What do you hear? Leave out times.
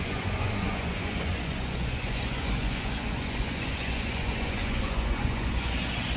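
Steady city road traffic: car and van engines and tyres passing on the street.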